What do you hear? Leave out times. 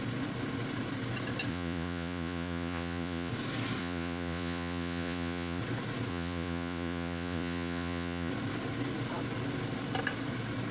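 A steady low hum.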